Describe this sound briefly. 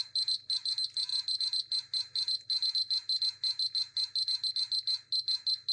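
Polimaster PM1703-GNA radiation dosimeter beeping in a high pitch.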